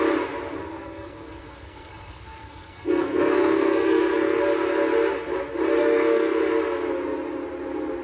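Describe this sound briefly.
Western Maryland 1309, a 2-6-6-2 articulated steam locomotive, sounding its steam whistle in a series of blasts, each a chord of several steady tones: a long blast, a short one, two long ones with a brief gap between them, and a short final toot. A low steady rumble runs underneath.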